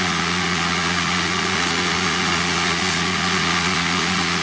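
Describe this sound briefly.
Heavy diesel engine of road construction machinery running at a steady speed, a constant drone that doesn't change pitch.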